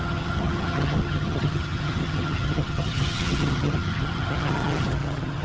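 Steady low drone of a fishing boat's onboard machinery running, with wind rushing on the microphone.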